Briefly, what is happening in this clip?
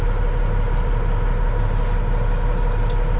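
A Peterbilt 379's Caterpillar diesel engine runs steadily, a loud low drone heard from inside the cab.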